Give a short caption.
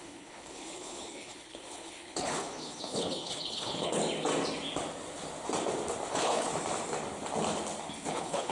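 Footsteps scuffing and crunching on the dirt-and-debris floor of a brick bunker.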